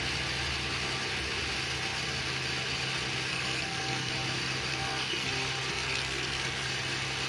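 Steady low hum with an even hiss over it, unchanging throughout, like a running motor or appliance in the background.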